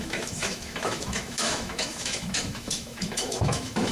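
Classroom clatter of rulers being handled and tapped on desks: scattered clicks and knocks, with a sharp click about one and a half seconds in and a duller thump near the end.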